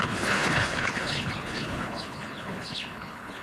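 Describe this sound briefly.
House sparrows chirping in short, quick calls over steady background noise, with a few sharp clicks.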